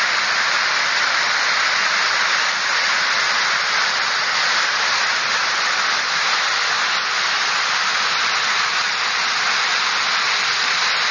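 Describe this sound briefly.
Steady rush of a rocky mountain stream pouring over boulders and small cascades.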